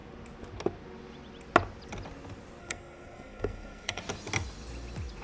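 Metal wrench clicking and tapping against a bolt on a car battery's positive terminal as it is turned: scattered sharp clicks at uneven intervals, the loudest about one and a half seconds in.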